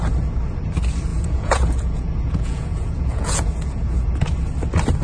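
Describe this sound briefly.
Vinyl LP records in clear plastic sleeves being flipped through by hand on a shelf.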